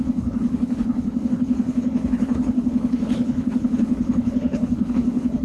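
A steady low hum that pulses rapidly and evenly.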